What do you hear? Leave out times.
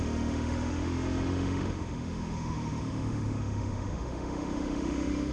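Suzuki DR-Z400's single-cylinder four-stroke engine running under way.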